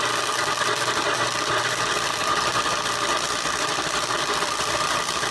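Harbor Freight 90-amp flux-core welder striking a steady arc at its maximum setting: a continuous loud crackle and sizzle with a steady hum underneath, cutting off suddenly about five and a half seconds in as the weld stops.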